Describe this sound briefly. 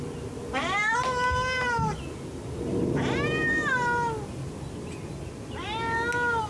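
Cat meowing to be let in.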